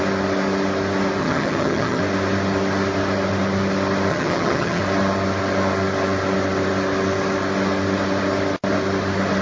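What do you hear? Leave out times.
Mattison rotary knife lathe running, its spinning cutterhead cutting a square timber blank into a tapered leg: a loud, steady machine hum with several held tones under a constant cutting noise.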